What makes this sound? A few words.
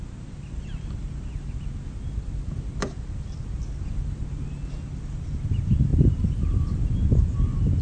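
water splashing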